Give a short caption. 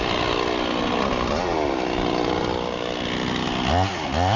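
Stihl MS 460 two-stroke chainsaw cutting through cottonwood trunk wood, the engine pitch repeatedly sagging under load and climbing again as the throttle is worked.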